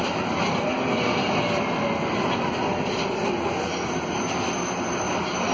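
Volvo B9SALF low-floor city bus under way, heard inside the passenger cabin: its rear-mounted Volvo D9A diesel engine and ZF Ecomat automatic gearbox running steadily under road noise.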